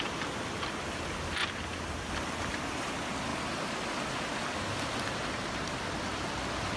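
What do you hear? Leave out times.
Swift river water rushing over a cobble bank, a steady even rush.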